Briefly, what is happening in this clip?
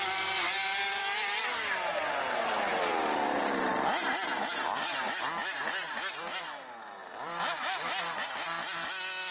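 Small gas-powered two-stroke engines of large-scale radio-controlled cars revving hard, their high-pitched buzz rising and falling.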